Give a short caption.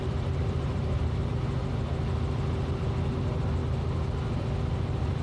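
Robinson R44 helicopter in flight, heard from inside the cabin: a loud, steady drone of the piston engine and rotors. The drone shifts slightly in pitch a few times.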